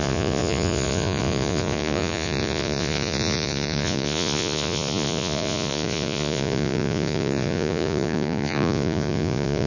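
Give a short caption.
Diesel engines of a Hitachi hydraulic excavator and a loaded dump truck running steadily, with a few knocks and clanks.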